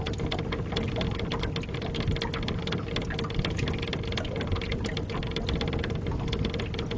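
Small aluminium boat under way: its motor running steadily with a constant whine over a low rumble, while water slaps and patters rapidly against the metal hull.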